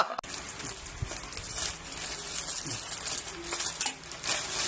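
Plastic courier pouch crinkling and rustling as it is handled and opened with scissors. A burst of laughter at the very start cuts off abruptly.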